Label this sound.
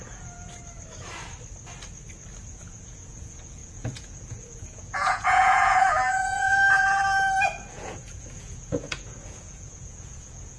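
rooster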